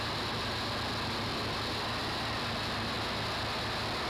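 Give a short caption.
ATV engines running under load as the quads plough through deep water, loud and steady, with water splashing.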